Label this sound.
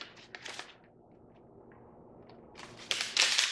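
paper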